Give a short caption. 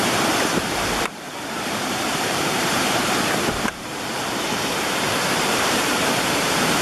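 Flood-swollen Myagdi river rushing past in spate, a loud, steady wash of turbulent water carrying debris.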